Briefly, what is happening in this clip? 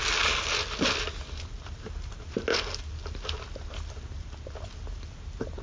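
A large drink cup being handled and sipped through a straw.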